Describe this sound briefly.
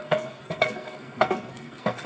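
Wooden spatula stirring chopped okra frying in oil in a metal pot: irregular scrapes and knocks of the spatula against the pot over a steady sizzle.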